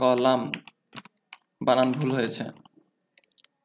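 Computer keyboard typing: a few separate keystrokes between stretches of speech, then a faint quick run of keys near the end.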